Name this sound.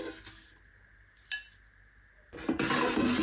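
air fryer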